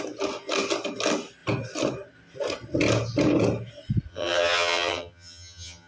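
Hand-cranked winch spool on a homemade wooden drilling rig being turned, with a run of irregular creaks and rasps of wood and string. About 4.2 s in there is one longer scraping hiss as the motor carriage is moved along its wooden guides.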